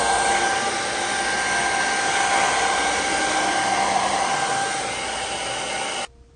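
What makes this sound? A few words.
hair dryer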